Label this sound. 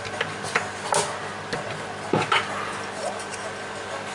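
phone frame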